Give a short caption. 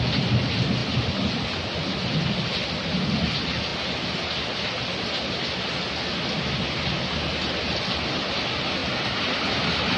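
Heavy rain pouring steadily onto a flooded road, a dense, even hiss.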